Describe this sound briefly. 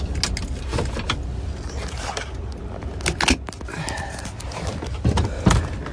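Pickup truck's engine humming low, heard from inside the cab, with a handful of sharp clicks and knocks from handling the phone and the truck door as the driver climbs out.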